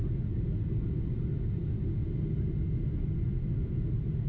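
Steady low rumble inside the cabin of a Boeing 777-300ER with its GE90-115B engines running, with a faint steady high whine.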